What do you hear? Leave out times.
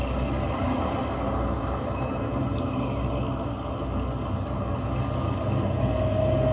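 Tracked military armoured vehicles driving past with a steady engine rumble and road noise.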